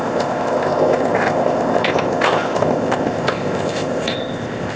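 Skateboard wheels rolling steadily, with several sharp clacks of the board scattered through.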